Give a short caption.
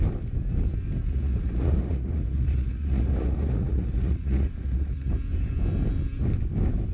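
Race snowmobile running at speed across lake ice, heard from a GoPro on the sled: a loud, steady engine drone under heavy low rushing noise on the microphone.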